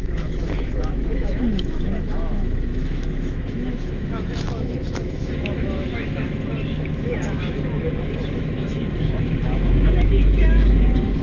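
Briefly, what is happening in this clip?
Inside a 2003 Mercedes-Benz 814D bus on the move.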